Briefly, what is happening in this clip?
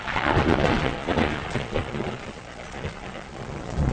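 Thunderstorm.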